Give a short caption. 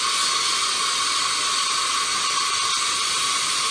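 Acetylene brazing torch flame hissing steadily while it heats the filter drier's copper joint for brazing.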